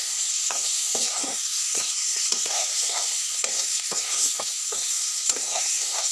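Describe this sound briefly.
Pork and vegetables frying with a steady sizzle in a black iron kadai.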